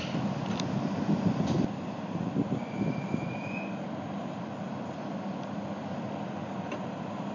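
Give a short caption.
E751 series electric train standing with its on-board equipment running as a steady low hum.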